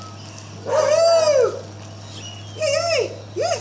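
Small dog giving excited, high-pitched yelping barks: one long rising-and-falling yelp about a second in, then two shorter ones near the end.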